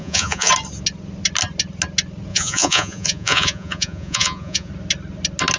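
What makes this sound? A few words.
car rattle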